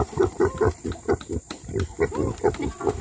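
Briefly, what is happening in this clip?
Pigs grunting and squealing.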